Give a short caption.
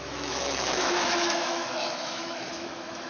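A motor vehicle going by on the road.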